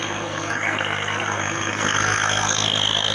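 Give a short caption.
A Massey Ferguson 240 tractor's three-cylinder diesel engine runs steadily while driving on the road, pulling a trolley loaded with sugarcane.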